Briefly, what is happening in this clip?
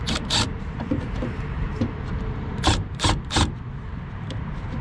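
Sharp clicks and knocks of tool work on a rooftop unit's relay mounting.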